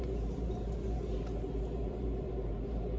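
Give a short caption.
Steady low hum of background noise, with a few faint light clicks and rustles from hands working food in a foil-covered pan.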